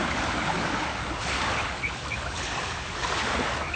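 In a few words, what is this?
waves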